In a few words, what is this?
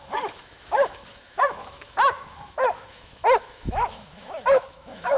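dog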